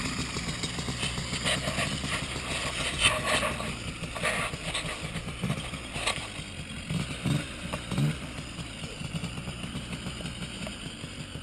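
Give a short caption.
A small engine running steadily with an even, fast pulse, while wind buffets the microphone.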